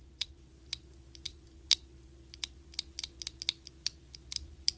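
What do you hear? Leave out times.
Loose mechanical keyboard switches with POM plastic housings clicking and clattering against each other as a hand sifts through a pile of them.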